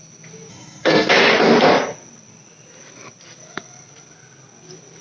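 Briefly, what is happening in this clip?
Handling noise from an automatic water pump controller's plastic terminal box and its wiring: a few light clicks.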